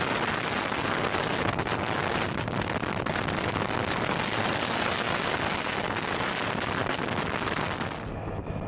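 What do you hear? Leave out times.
Loud wind rushing over a microphone held out the window of a Peterbilt truck moving at road speed.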